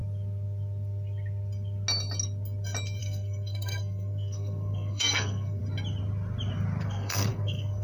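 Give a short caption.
Stick (arc) welding on thin square steel tube: the electrode is struck in short bursts of crackling, sputtering arc, several times.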